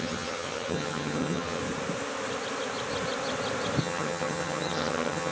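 A swarm of honey bees buzzing steadily in a low hum as a frame covered in bees is worked over a nuc box. Short high chirps sound in the background about halfway through and twice near the end.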